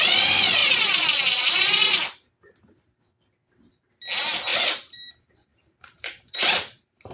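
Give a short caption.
Ridgid cordless drill driving screws to fix a ceiling fan mounting bracket to the ceiling electrical box. It runs in about seven short bursts.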